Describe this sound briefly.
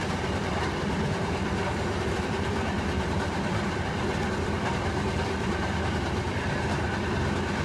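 Fairmont M19 rail speeder running steadily along the track, its small engine humming with the wheels rolling on the rails, heard from inside the cab.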